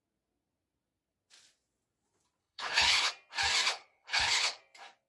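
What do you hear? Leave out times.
ATV electric starter cranking in three short bursts, with the engine not catching.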